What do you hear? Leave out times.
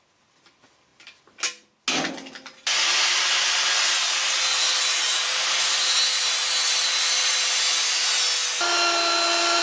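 Snips clicking as they trim the steel repair panel.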